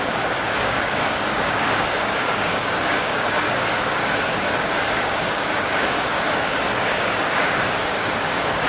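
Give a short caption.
Boeing 747 flight deck at cruise: the steady, unbroken rush of airflow and cockpit noise.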